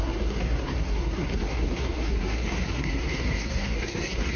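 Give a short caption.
Twin WDG3A ALCO-design diesel locomotives running past close by with a heavy engine rumble.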